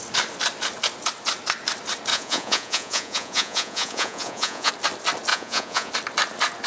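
Hand-twisted seasoning mill grinding over raw pheasant breasts: a steady run of crunching clicks, about four a second.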